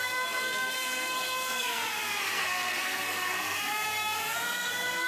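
A power tool's motor running with a steady whine. About one and a half seconds in its pitch sags slowly, then climbs back up near the end.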